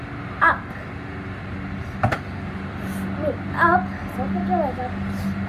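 A child's voice in short vocal sounds, with one sharp knock a little before the middle, over a steady low hum.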